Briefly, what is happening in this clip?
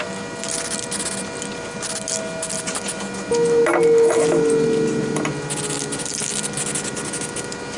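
Metal parts of an antique Model T screw jack clanking as they are handled and set on the bench.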